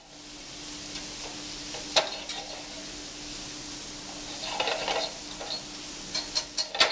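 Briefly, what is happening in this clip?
Chopped onion, celery and pepper sizzling as they go into hot roux in a stainless steel sauté pan. A wire whisk clanks repeatedly against the pan as the vegetables are stirred and the pan is tossed.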